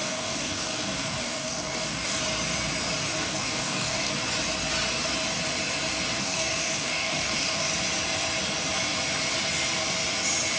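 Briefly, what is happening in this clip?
Steady mixed din of metalworking machines running, lathes and a grinder, a constant whine over a high hiss with no breaks.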